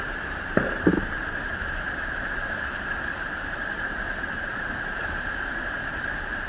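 Steady rushing of a river's current over rocks and a riffle, with two short faint sounds about a second in.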